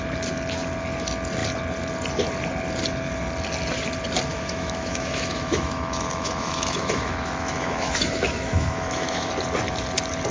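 Boat engine running with a steady hum, its pitch unchanging. Small ticks and a soft knock a little after the middle sound over it.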